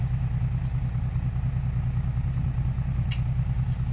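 Diesel engine of a tipper truck idling steadily with an even low rumble, and one faint click about three seconds in.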